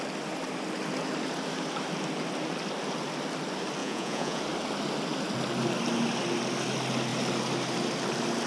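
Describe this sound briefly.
A rocky woodland stream rushing over and between boulders: a steady hiss of flowing water.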